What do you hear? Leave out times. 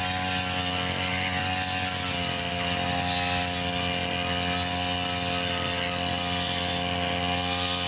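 Backpack brush cutter's small petrol engine running at high speed as the cutting head sweeps through tall grass, a steady buzz.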